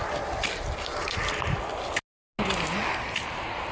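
Footsteps scuffing and crunching on a stony dirt path, with scattered small clicks of grit underfoot, broken by a brief dropout to silence a little past halfway.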